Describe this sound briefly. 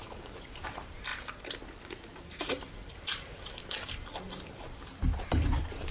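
A person eating close to the microphone: chewing and crunchy bites of fried food, with many small wet mouth clicks.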